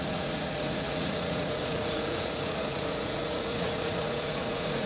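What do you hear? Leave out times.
A power saw with a cutting disc running steadily as it cuts into the steel body of a garbage truck, throwing sparks, with a high, steady whine.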